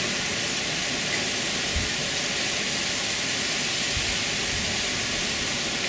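Steady, dense hiss of a heavy, wind-driven storm downpour, with a couple of faint low thumps.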